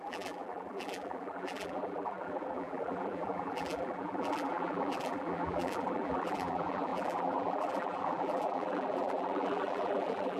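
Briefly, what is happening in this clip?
Single-car diesel railcar crossing a steel girder bridge: a rumble that grows steadily louder as it approaches.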